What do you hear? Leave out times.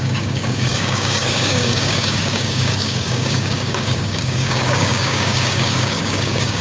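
Chicken liver pieces sizzling as they fry in shallow hot oil in a stainless steel wok, a steady hiss with a few sharp clicks and pops.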